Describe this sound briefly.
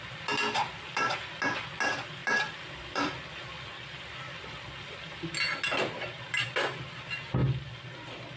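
Spatula stirring a bean-sprout and mushroom stir-fry in a metal wok: quick runs of scraping, tapping strokes on the pan, each with a brief metallic ring, broken by short pauses. A faint frying sizzle sits underneath.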